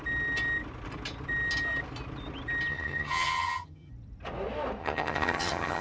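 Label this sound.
toy vehicle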